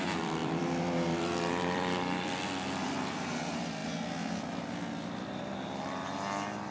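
Small 70 cc racing motorcycles passing at speed, engines at high revs. Their pitch drops as the first bikes go by, then rises and falls again as more come through, and the sound fades near the end.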